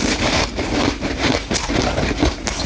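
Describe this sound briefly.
Fluffy freezer-frost ice being bitten and chewed close to the microphone: a dense, crackling crunch.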